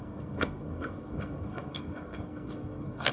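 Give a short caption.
Close-miked mukbang eating: a person biting and chewing food, with scattered sharp crunches and mouth clicks over a faint steady hum.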